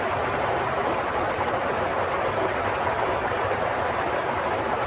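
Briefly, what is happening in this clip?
Steady rush of flowing water, even and unbroken, with no splashes or changes.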